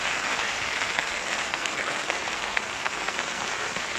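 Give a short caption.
Heavy summer-storm rain pouring down steadily, an even hiss of rain with no breaks.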